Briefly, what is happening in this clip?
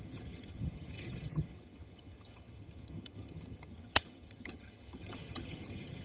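Wood campfire embers under a cooking pot crackling faintly.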